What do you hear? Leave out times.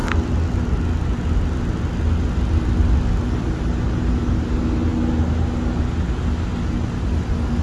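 Quad bike (ATV) engine running as it rides off down the street, fading to a faint distant hum.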